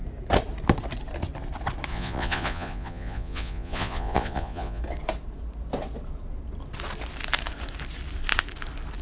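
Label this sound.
bubble wrap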